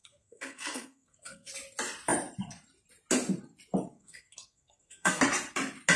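Eating at a dinner table: irregular clicks and scrapes of spoons and forks on ceramic plates, mixed with chewing and lip smacking, getting busier near the end.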